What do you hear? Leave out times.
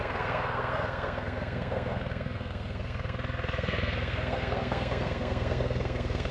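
Twin-turbine Super Puma helicopter flying past.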